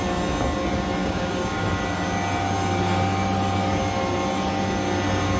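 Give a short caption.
York screw chiller with a variable speed drive running: a steady deep hum with many fine, steady whining tones above it. The deep hum eases and swells a few times.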